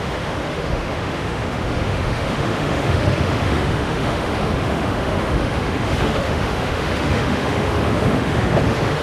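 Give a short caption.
Sea waves washing in among boulders on a rocky shore: a continuous rush of surf.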